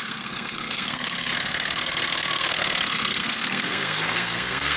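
Rokon Trailbreaker's two-stroke engine running as the two-wheel-drive bike rides down a steep slope, its note climbing in pitch near the end.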